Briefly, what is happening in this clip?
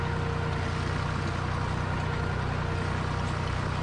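Deutz D 5206 tractor's air-cooled three-cylinder diesel running steadily, heard from the driver's cab.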